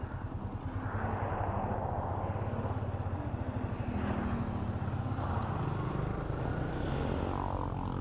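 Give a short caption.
Motorcycle engine running while under way, with wind noise over it. The engine pitch shifts up and down a few times as the speed changes.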